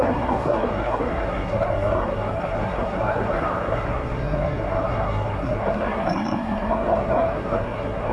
Auckland, New Zealand - Bungy Rocket Shoot
A couple of film school classmates on a ride that's beside the Sky City Tower in Auckland.